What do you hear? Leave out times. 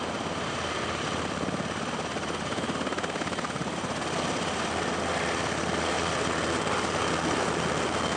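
NHIndustries NH90 twin-engine military helicopter running on the ground with its rotors turning: a steady high turbine whine over a low rotor drone, growing gradually louder.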